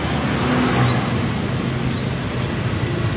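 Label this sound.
vehicle engine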